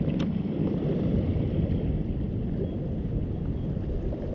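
Strong sea current rushing over shore rocks: a steady, low rush like a river, with one sharp click about half a second in.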